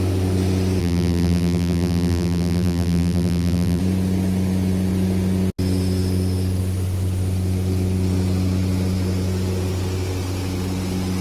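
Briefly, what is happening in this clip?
Propeller aircraft's engine and propeller droning steadily in cruise, heard inside the cockpit: a loud low drone whose tones slowly swell and fade.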